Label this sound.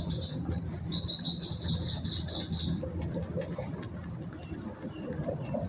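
bird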